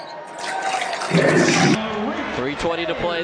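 Arena crowd cheering in a loud burst about half a second in that cuts off suddenly, followed by a man's voice.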